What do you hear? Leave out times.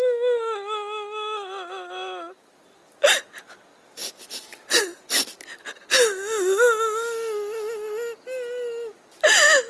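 A high voice wailing in long, wavering held notes, in several stretches broken by short sharp gasps.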